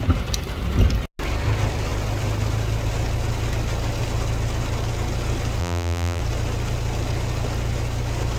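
Steady rain hiss over a constant low hum like an idling engine; the sound cuts out for an instant about one and a half seconds in.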